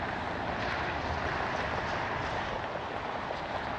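Jet airliner engines across the airfield, a steady, loud rushing noise with no change in pitch.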